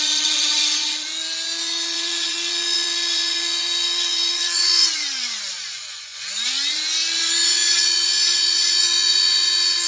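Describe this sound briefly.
Small electric power tool used on tulsi wood: a few handling clicks and knocks.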